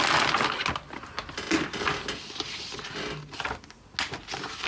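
Paper rustling as an instruction booklet and papers are handled, followed by a few light sharp taps, the loudest about four seconds in.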